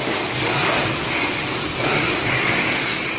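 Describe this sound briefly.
High-pressure water jet from a hose spraying the wall of a poultry house: a steady rushing hiss that swells and fades a little as the spray moves.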